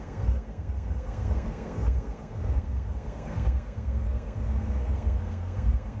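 Wind noise from a fan's airflow buffeting the microphone: a loud, uneven low rumble that rises and falls, with a steady hiss over it.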